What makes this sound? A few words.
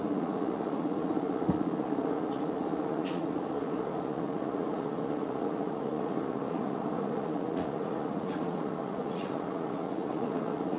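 washing machine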